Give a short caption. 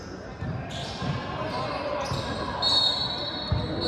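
Basketball game on a hardwood gym floor: the ball bouncing, sneakers squeaking, and players and spectators shouting, all echoing in the large hall.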